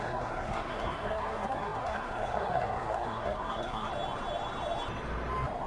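A faint siren wailing, its pitch swinging quickly up and down over and over, above a low background hiss.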